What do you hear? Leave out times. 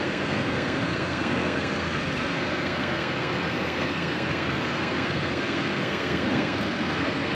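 Walt Disney World monorail running along its beam, heard from inside the car.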